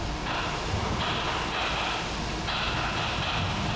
park window - before rain, before lunch
Maribor, Slovenia, June 2014